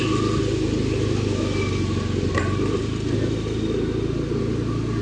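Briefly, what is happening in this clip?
Vehicle engine running at a steady pace, an even low hum.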